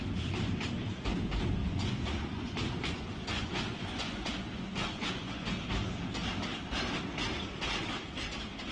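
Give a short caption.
Railway wheels rumbling and clattering over rail joints as two trains pass side by side, a steady low rumble broken by frequent irregular clicks and clanks. The noise comes in through an open passenger-coach window, with the wagons of a container freight train on flat cars running alongside.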